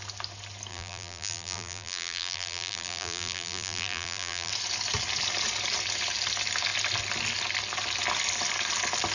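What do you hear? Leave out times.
Hot oil sizzling around sun-dried mackerel deep-frying in a wok.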